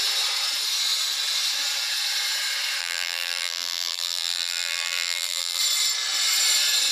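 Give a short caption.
Angle grinder with a 125 mm diamond combination blade grinding the edge of a granite slab.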